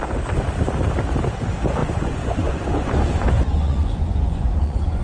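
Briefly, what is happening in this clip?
Coach bus riding along the highway, heard from inside: a steady low rumble of engine and road.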